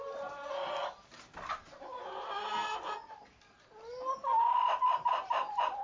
Hintermeilingen, Waldbrunn (Westerwald), Deutschland - hen house
hen house sounds, they will be broilers soon...
(Sony PCM D50)